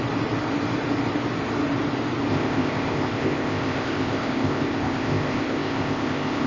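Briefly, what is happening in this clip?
Steady mechanical hum: an even hiss with one constant low tone, unchanging throughout.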